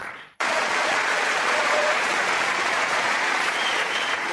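Snooker arena crowd applauding. About half a second in, the applause fades out and then comes straight back at full strength.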